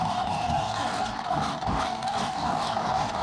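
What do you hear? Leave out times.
Bar spoon stirring an iced green lemon drink in a tall plastic cup with a dome lid, giving a loud, steady, dense crackling hiss.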